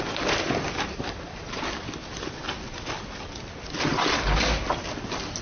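Steady background hiss with a few faint knocks and one louder thump about four seconds in: a door being opened or shut as someone arrives.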